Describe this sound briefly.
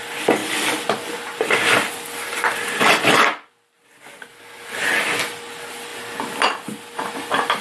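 Woodworking workshop noises: knocks and short runs of tool noise that stop and start abruptly, over a faint steady hum.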